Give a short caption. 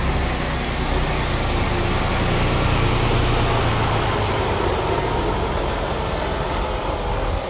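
Mercedes Arocs 8x4 concrete mixer truck's diesel engine running steadily.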